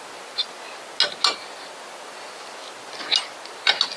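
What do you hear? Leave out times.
About six short, sharp metallic clicks from wrenches on a power steering pulley installation tool as its flange nut is tightened to press the pulley down onto the pump shaft.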